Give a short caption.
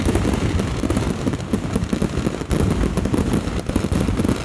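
Kerala temple fireworks (vedikkettu) going off in an unbroken, dense barrage: explosions follow each other so fast that they run together into one continuous rattle, with no pause.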